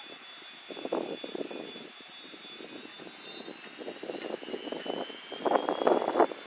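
Yakovlev Yak-42D's three rear-mounted turbofan engines running. A high whine slowly rises in pitch, and the rough exhaust rumble grows louder toward the end as the engines spool up.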